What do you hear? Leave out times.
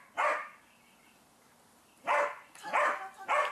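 Dog barking in short, loud barks.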